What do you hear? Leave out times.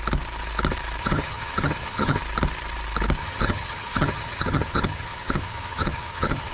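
Small brass H73 model single-cylinder engine running steadily on its carburetor.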